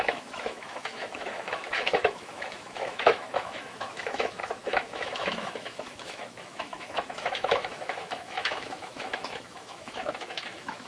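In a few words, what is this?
tapping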